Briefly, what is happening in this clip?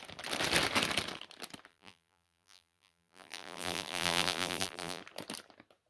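Sealed plastic candy bag crinkling as it is handled and turned over, in bursts.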